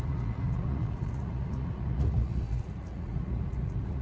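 Steady low rumble of road and engine noise heard inside a car's cabin while driving on a highway.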